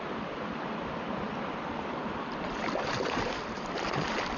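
Steady flow of a small stream, then a hooked wild brown trout splashing and thrashing at the surface in several irregular bursts from about two and a half seconds in.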